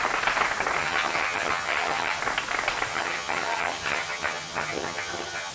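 Audience applauding, dying away near the end, with a few voices calling out over the clapping.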